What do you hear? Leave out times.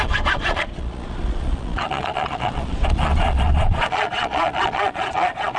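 Coping saw cutting a wooden knife-handle block: quick back-and-forth strokes in three runs with short pauses between them.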